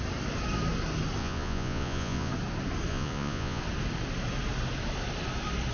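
Steady low rumble of city street ambience with road traffic.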